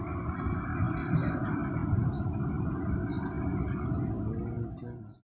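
A steady low rumble, like machinery running, that cuts off suddenly about five seconds in.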